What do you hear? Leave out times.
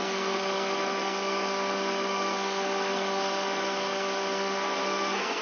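A motor running steadily with a whine. Its pitch wavers briefly a few times.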